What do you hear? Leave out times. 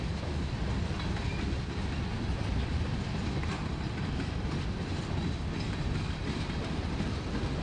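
Slow freight train of tank cars and covered hoppers rolling past: a steady rumble of steel wheels on the rails, with a few sharp clacks over rail joints.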